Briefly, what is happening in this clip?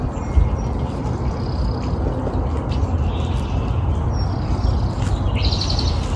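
Birds calling outdoors.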